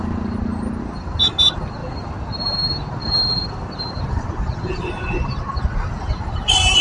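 Busy road traffic of motorbikes, scooters and auto-rickshaws going by, with a steady low rumble of engines and wind. Two short horn beeps come about a second in, and a longer horn blast near the end is the loudest sound.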